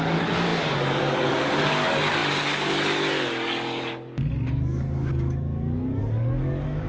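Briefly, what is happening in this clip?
Ford F-150's Whipple-supercharged 5.0 V8 under hard acceleration as the truck drives past, its pitch climbing and dropping back at each upshift.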